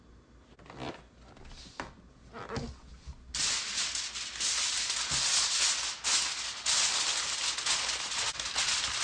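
Aluminium foil crinkling and crackling loudly as a sheet is pulled out and pressed down over a disposable foil roasting pan. It starts a little over a third of the way in and stops just before the end, after a few softer handling sounds.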